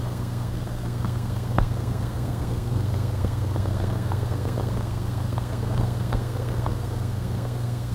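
Background noise of an old optical film soundtrack: a steady low hum under a faint hiss, with a few sharp clicks and crackles from the worn print, the clearest about one and a half seconds in, around six seconds in, and near the end.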